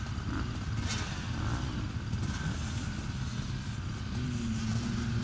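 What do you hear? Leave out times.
Several motocross bikes running at the starting gate, close up the rider's own Suzuki RM250 two-stroke, with occasional blips of the throttle and clicks.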